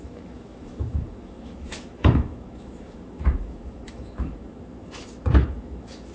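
Kittens playing on a hardwood floor: a handful of soft thumps and scuffles roughly a second apart, loudest about two and five and a half seconds in.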